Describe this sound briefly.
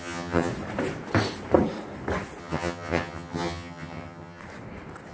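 Footsteps going down outdoor stairs.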